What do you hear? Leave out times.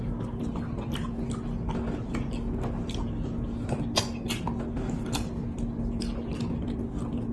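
Close-miked chewing of soft amala with egusi soup, with scattered small wet clicks from mouths and fingers in the food.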